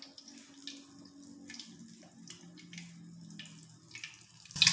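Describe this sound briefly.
Hot oil sizzling as breaded squid rings deep-fry in a wok.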